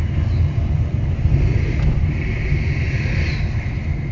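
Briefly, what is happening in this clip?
Car driving: a steady low rumble of engine and road noise.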